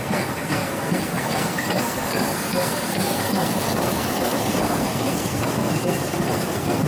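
LMS 'Crab' 2-6-0 steam locomotive 13065 passing close at low speed under steam, its exhaust beating in an even rhythm of about two to three beats a second over a hiss of steam.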